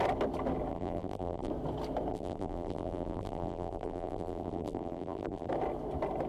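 Suzuki Jimny's engine running steadily as the vehicle pushes through dense brush, heard from inside the cab. Branches and bamboo stalks scrape and knock against the body and windshield in frequent sharp clicks.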